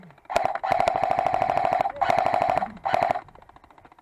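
Airsoft M249 support weapon firing three full-auto bursts, a long one of about a second and a half and two shorter ones. Each burst is a rapid, even rattle over a steady whine.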